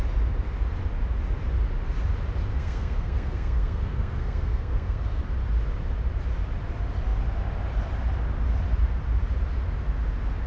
Märkisches Ufer, Mitte, Berlin, Germany - trains
across the river Spree there is a beautiful train tracks curve, trains groan area, cargo train
Sonopoetic paths Berlin
September 2015